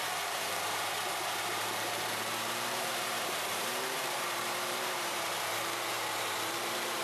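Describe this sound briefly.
Suzuki Santana 4x4's engine running steadily under load, its revs rising and falling a little, as the vehicle is pulled up a steep muddy rut on a winch cable.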